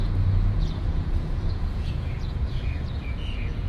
四湖參天宮, Sihu Township, Yunlin County - Square in front of the temple
Square in front of the temple, traffic Sound, Bird sound